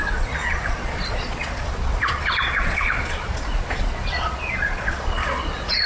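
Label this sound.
birds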